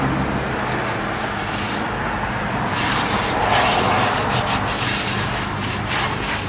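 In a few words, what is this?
brake drum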